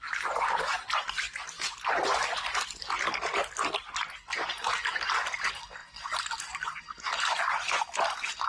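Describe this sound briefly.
Water splashing and sloshing in irregular bouts, with short quieter pauses between them.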